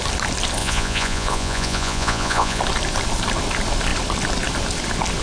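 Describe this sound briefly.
Badgers and red foxes chewing peanuts: a steady scatter of small crunches and clicks.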